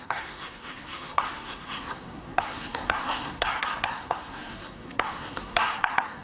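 Chalk writing on a chalkboard: scratchy strokes broken by many sharp taps as the chalk meets the board.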